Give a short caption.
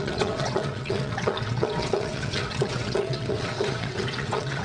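A long wooden stick stirring a thin, milky liquid in a large aluminium pot, giving a continuous churning slosh with many small scrapes and knocks against the pot.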